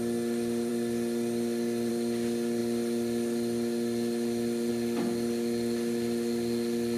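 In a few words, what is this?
vacuum pump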